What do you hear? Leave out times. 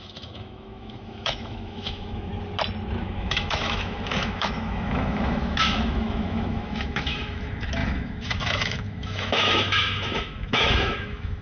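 Block-laying work: hand tools knocking and scraping on mortar and concrete blocks. A few sharp knocks come early over a low hum.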